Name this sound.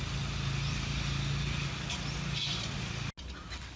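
hum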